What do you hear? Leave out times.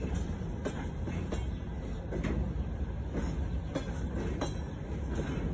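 Freight train of open-top gondola wagons rolling past close by: a steady rumble of steel wheels on rail, dotted throughout with sharp clicks and knocks from the wheels and running gear.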